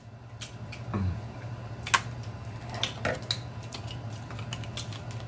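Scattered sharp clicks and small cracks of seafood shell being handled and picked apart by hand, the loudest about two seconds in and several close together around three seconds, over a faint steady low hum.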